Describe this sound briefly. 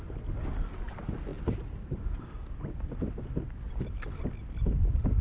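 Wind buffeting the microphone, over the irregular slap and lap of small waves against a kayak hull.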